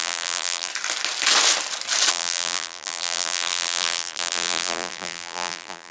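Thin plastic packaging bag crinkling and rustling as folded clothes are unwrapped and pulled out of it, loudest in the middle and dying down over the last few seconds.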